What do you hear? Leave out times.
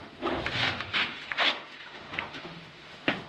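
Scuffing and scraping of shoes and clothing on gritty concrete and rubble, with scattered knocks, as a person climbs down through a round hole in a concrete bunker floor.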